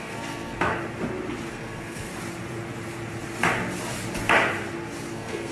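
Kitchen knife chopping through raw beef and striking a plastic cutting board: about six sharp knocks at irregular intervals, over a steady background hum.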